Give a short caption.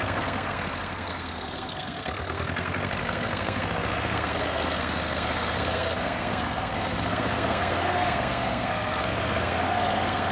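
A few light clicks.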